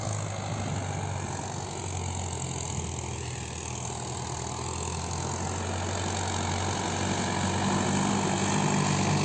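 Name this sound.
tractor engine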